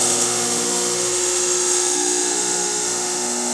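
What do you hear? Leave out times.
Home espresso machine's pump running with a steady buzzing hum while pulling a shot.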